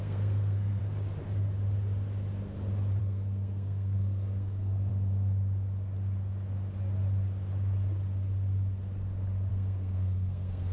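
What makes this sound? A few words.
boat engine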